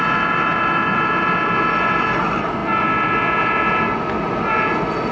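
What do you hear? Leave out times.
Sound-system horn of an HO-scale model diesel locomotive blowing a long, long, short, long pattern.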